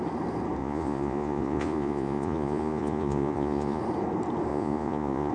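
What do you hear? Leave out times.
Car engine and tyre noise heard from inside the cabin while driving, steady.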